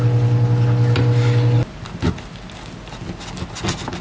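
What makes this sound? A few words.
bread knife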